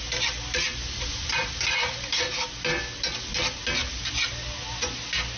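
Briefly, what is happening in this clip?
A slotted metal spatula scraping and tapping against a cast-iron skillet in frequent irregular strokes, stirring dove breast pieces with onion and garlic that sizzle steadily in oil.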